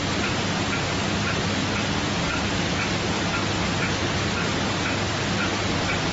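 Soft, regular ticking, about two ticks a second, over a low steady hum.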